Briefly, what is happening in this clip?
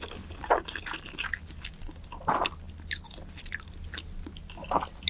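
Close-miked eating. Noodles are slurped in three long pulls.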